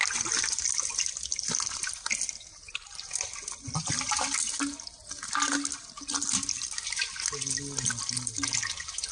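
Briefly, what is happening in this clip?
A wet fishing net and small fish being handled on a plastic tarp: irregular wet crackles, slaps and taps as the mesh is pulled and the fish are picked out, with low voices talking in the background.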